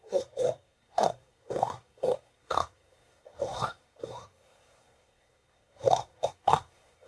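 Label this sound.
pig grunts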